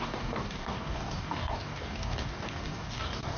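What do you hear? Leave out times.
Steady rain falling.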